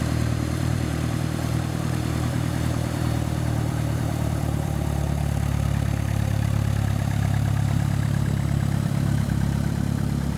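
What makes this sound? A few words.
light aircraft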